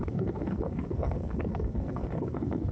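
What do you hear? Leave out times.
Steady low rumbling noise with a dense, fine crackle running through it, from a continuous sleep-aid noise track.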